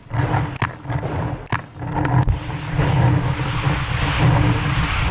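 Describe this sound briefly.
Paintball markers firing in irregular strings, with balls smacking against inflatable bunkers, over a loud, uneven rumble in a large indoor hall.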